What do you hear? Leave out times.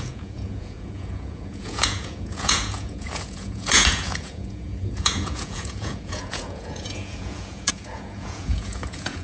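A knife cutting through a cabbage omelette, its blade clicking and scraping against a ceramic plate. There are about nine sharp, irregular clicks.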